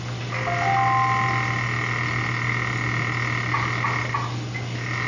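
African clawed frog calling underwater: a call that sets in about half a second in and runs for about four seconds, with a few separate clicks toward its end, then starts again shortly before the end.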